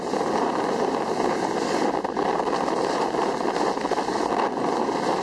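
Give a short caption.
Steady rushing noise of a fast downhill run on snow: the surface hissing and scraping underfoot, with wind buffeting the microphone.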